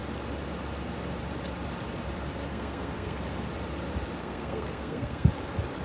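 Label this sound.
candy wrapper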